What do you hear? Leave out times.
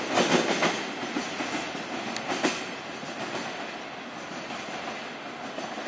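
Freight train passing close by.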